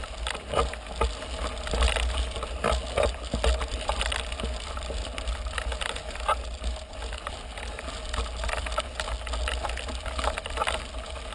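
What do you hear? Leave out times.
Mountain bike tyres rolling over a loose gravel road, stones crunching and popping under them with many sharp clicks, over a steady low rumble.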